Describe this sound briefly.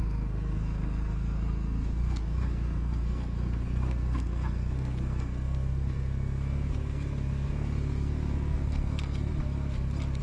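Motorcycle engine running at a steady pitch while riding, under a constant rushing noise.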